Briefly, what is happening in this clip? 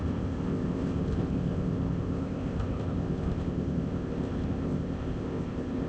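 Cub Cadet zero-turn mower's engine running steadily under load while mowing, a continuous even hum that holds its pitch.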